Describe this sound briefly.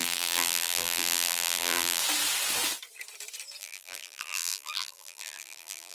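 Sprouted pulses sizzling loudly in hot oil in a frying pan.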